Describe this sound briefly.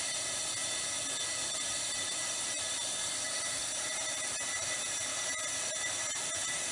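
Ammco 4100 brake lathe turning a brake rotor, its cutting bits taking a slow finish cut under the power feed: a steady, high-pitched whine and hiss with a few faint ticks.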